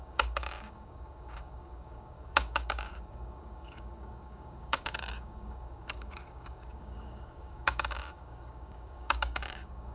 Sound effects > Objects / House appliances
A jack being dropped.